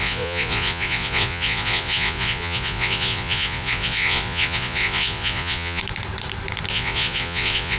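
Fingertips and nails tapping rapidly and irregularly on a small pink makeup package, several light clicks a second, close to the microphone.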